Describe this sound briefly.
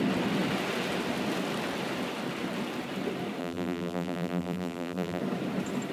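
Automatic car wash heard from inside the car: a steady rush of water and washing against the windshield and body.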